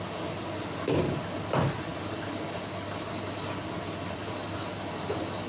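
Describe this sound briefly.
Touch controls of a glass-top electric cooktop beeping as they are pressed.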